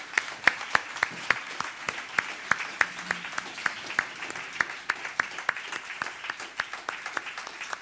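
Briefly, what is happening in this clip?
Audience applauding, starting suddenly.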